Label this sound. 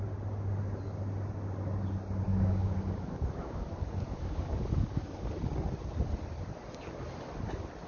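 wind noise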